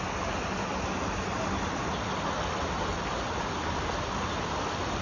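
Water spilling over a low concrete step weir into a shallow pond: a steady rushing gurgle, with a faint low hum underneath.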